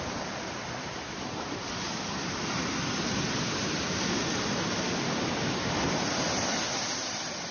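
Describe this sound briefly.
Ocean surf breaking and washing up a beach.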